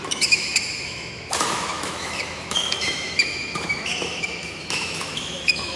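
Badminton rally on a wooden indoor court: sneakers squeaking in short high chirps as the players lunge and shift, with several sharp racket strikes on the shuttlecock and footfalls between them.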